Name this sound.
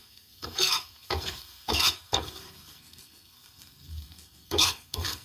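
spoon scraping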